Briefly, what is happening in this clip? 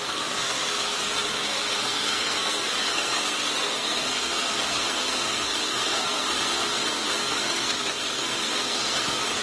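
Wood-Mizer LT40 band sawmill running.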